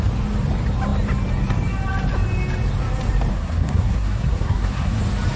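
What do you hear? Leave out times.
Steady low engine and road rumble of a car driving slowly along a town street.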